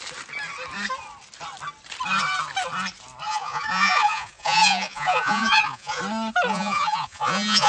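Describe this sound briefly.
A flock of domestic geese honking, several birds calling over one another in a rapid, unbroken series.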